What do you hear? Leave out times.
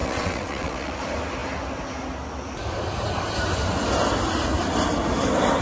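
Jet aircraft on final approach passing low overhead one after another, their engines making a steady loud rumble with whining tones that slowly fall in pitch as each goes by. The sound changes abruptly at several points where one passing plane gives way to the next.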